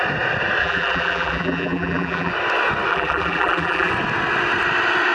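Class 66 diesel engine sound from a Gauge 1 model locomotive's onboard sound unit, running under power as the loco pulls away. A steady, droning engine note.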